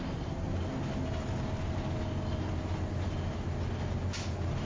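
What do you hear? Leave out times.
Scania OmniCity N230UD double-decker bus under way, heard from inside the saloon: the five-cylinder diesel engine and automatic drivetrain run with a steady low rumble and whine.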